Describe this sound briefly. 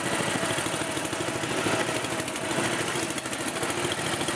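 Riding lawn mower's small engine running steadily and loud, close to the microphone, as the mower drives along.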